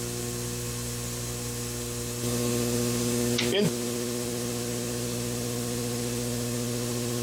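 Steady electrical hum with a buzz of evenly spaced overtones, slightly louder from about a third of the way in. A brief voice-like sound cuts in once about halfway through.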